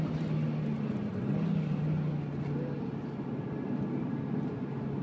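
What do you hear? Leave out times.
Mitsubishi Lancer Evolution IX GT wagon's engine heard from inside the cabin under hard throttle on a track lap. Its pitch climbs in long pulls and dips back with brief lifts.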